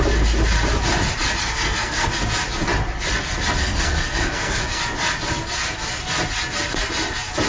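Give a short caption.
Close, rhythmic rasping from a mother cat tending her newborn kittens.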